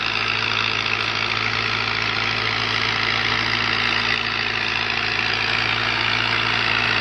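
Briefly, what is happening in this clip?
New Holland 640 tractor's diesel engine running steadily while pulling a disc plough through the soil.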